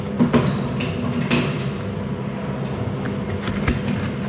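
Scissors snipping through felt a few times in the first second and a half, then light ticks as they are laid down, over a steady low hum.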